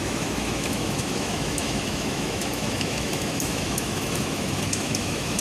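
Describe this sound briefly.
Steady rain falling.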